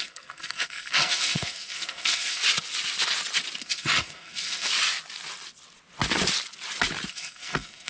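Metal ice skimmer scraping and scooping crunchy slush and ice chips in an ice-fishing hole, then four sharp knocks about a second apart as it strikes the ice.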